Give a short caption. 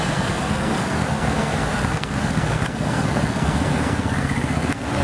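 Busy city street ambience: road traffic running and the indistinct voices of passers-by.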